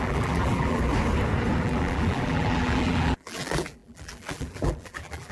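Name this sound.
paperboard box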